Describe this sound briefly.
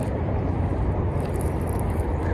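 Steady low outdoor rumble with no distinct events, even in level throughout.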